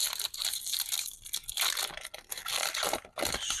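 Foil-lined wrapper of a 2024 Topps Series 1 hobby pack being torn open by hand: a run of irregular crackling rips and crinkles that stops about three and a half seconds in.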